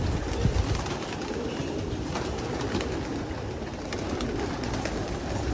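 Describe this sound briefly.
A loft full of racing pigeons cooing steadily together.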